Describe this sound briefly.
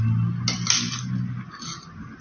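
A metal spoon clinking and scraping against a ceramic plate, with mouth sounds from eating, as sharp clicks about a dozen times.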